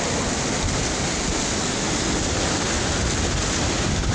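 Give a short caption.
Slushy river ice floes drifting together, rubbing and grinding against one another in a steady rustling hiss.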